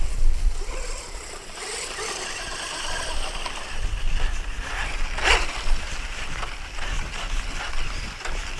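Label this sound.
RC car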